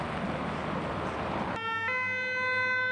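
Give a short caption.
French two-tone emergency sirens: first several police vans' two-tone sirens overlapping as a convoy passes.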